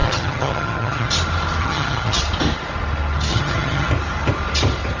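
Diesel engine of the crane holding the rebar, running steadily, with short hissing bursts about once a second. A few sharp knocks come near the end.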